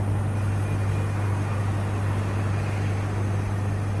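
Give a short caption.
Upright glass-door display freezers running: a steady low hum over an even fan hiss.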